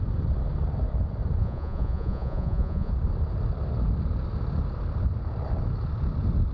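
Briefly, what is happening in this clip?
Aircraft engine noise: a steady low rumble.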